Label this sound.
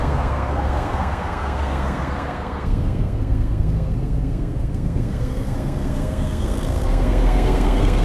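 traffic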